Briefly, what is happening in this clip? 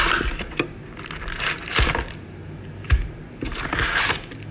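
Sealed trading-card hobby box being unwrapped and opened by hand, and its foil card packs pulled out and stacked: an irregular string of crinkles, scrapes and light taps.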